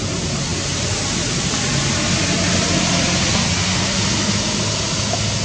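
Steady hissing background noise, a little louder in the middle, with a faint low hum beneath it.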